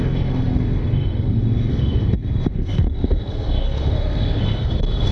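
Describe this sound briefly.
Riding a Honda Click 150i scooter in slow city traffic: a steady rumble of engine, wind and surrounding vehicles.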